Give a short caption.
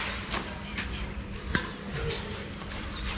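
Badminton rackets striking a shuttlecock in a rally: a series of sharp hits.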